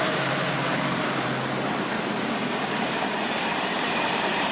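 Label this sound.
freight train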